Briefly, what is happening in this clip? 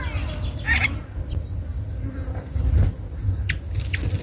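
Wild birds calling.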